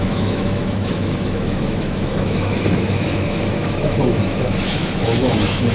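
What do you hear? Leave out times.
A steady low machine hum fills the room.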